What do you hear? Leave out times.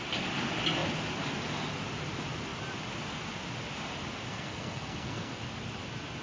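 Vehicles driving through deep floodwater on a road: a steady rush of churned, surging water mixed with traffic noise.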